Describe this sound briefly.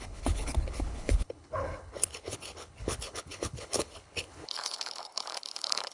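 Hand-shaping a wooden axe handle. First comes faint rubbing with the cloth-wrapped handle, under low wind rumble on the microphone.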